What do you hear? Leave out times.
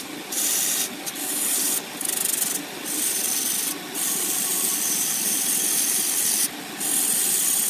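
Segmented wood blank spinning on a wood lathe while a tool shapes it: a steady noisy scraping of the tool on the wood, broken now and then by brief dips.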